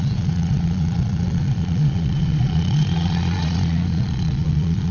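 Rock buggy's engine idling steadily.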